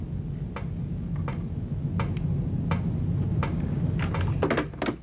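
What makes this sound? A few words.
telephone handset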